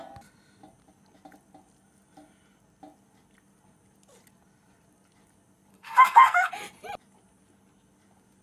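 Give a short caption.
Scattered soft clicks and clinks of a steel plate and bowl as food is handled and eaten by hand.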